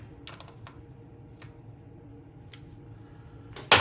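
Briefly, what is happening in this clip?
Hand tools clicking and clacking against the breaker-point assembly of a 1975 Briggs & Stratton 5 hp engine as the points are tightened down.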